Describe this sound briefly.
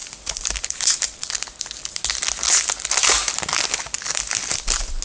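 Foil trading-card pack wrapper being torn open and crumpled by hand.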